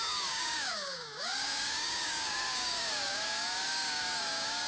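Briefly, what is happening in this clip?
FPV drone's brushless motors and propellers whining loudly, picked up by the drone's onboard camera. The pitch swoops with the throttle.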